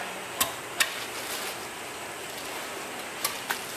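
Four sharp clicks of butchers' knives working through sides of pork on a steel table, two in the first second and two close together near the end, over a steady background hiss.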